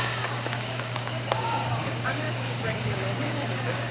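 Indoor gym ambience: overlapping chatter of players and spectators over a steady low hum, with a few sharp knocks of a volleyball being struck or bouncing.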